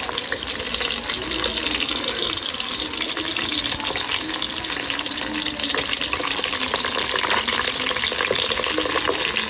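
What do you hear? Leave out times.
Masala-marinated fish sizzling and crackling steadily in hot oil in a metal kadhai, with a few sharp clinks as the slotted steel spoon touches the pan.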